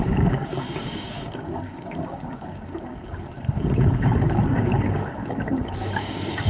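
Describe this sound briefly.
Scuba regulator breathing underwater, about four breaths: each has a gurgling rumble of exhaled bubbles and a short high hiss of inhaled air through the regulator.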